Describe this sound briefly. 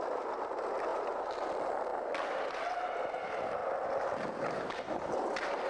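Skateboard wheels rolling over rough concrete transitions, a steady grinding rumble.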